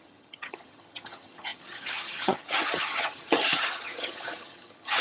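Packaging rustling and crinkling as hands rummage through a subscription box, with a few light knocks; it starts about one and a half seconds in, after a short quiet moment.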